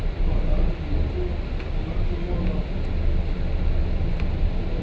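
London double-decker bus on the move, heard from inside: a steady low engine and road rumble, with a few small rattles.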